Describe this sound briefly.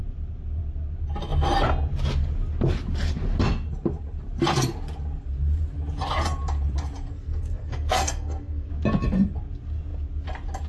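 Irregular metallic clanks and knocks from a Harbor Freight manual tire changing stand as its steel bead-breaker lever and extension handle are worked against a small tire's steel rim to break the bead. A tire is shuffled and turned over in between.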